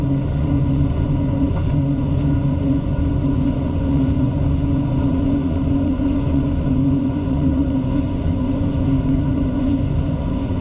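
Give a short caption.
Wake-surf boat's inboard engine running steadily under way, with the rush of its wake water.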